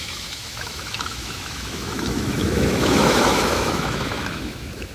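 Black Sea waves washing onto the shore: a wash of surf swells up about halfway through and then draws back and fades.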